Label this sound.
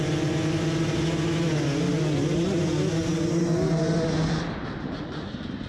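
motorcycle engine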